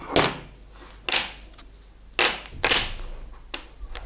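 Wooden toy blocks knocking against each other and the table while being searched through and handled, about five sharp knocks with short clattering tails.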